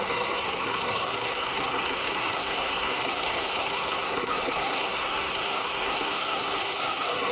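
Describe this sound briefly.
Drill press running steadily with a Forstner bit boring into a cherry board, the motor's steady tones under the noise of the cut.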